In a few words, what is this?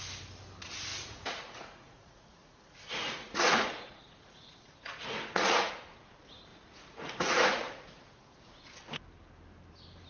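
broom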